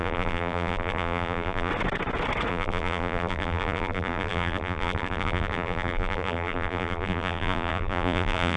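Steady road and engine noise inside a moving car, heard through a dashcam's microphone, with a low rumble. It starts abruptly.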